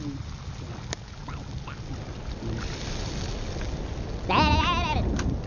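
Bacon and eggs frying quietly in a pan, a faint sizzle with a few small crackles. About four and a half seconds in, a short wavering, muffled voice of the fire under the pan whimpers.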